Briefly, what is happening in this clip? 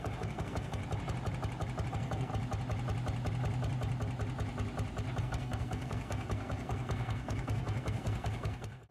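Lanz Bulldog tractor's single-cylinder hot-bulb two-stroke engine running at low revs with a steady, rapid, even beat as it drives slowly on steel wheels.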